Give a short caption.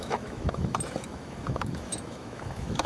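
Handling noise from a camcorder held close against clothing: irregular clicks, knocks and rustling as it is carried and moved.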